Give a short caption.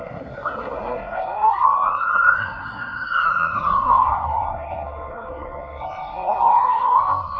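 Two or more police vehicle sirens wailing together, rising and falling out of step.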